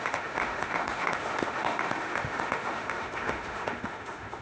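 Audience applauding, starting sharply and thinning out toward the end.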